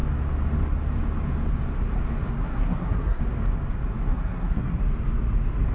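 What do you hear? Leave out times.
Chevrolet Cobalt SS driving on a city street, heard from inside the cabin: a steady low engine drone with road and tyre noise.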